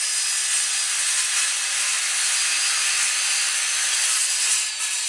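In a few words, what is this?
circular saw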